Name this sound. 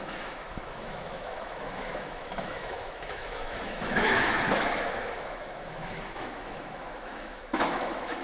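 skateboard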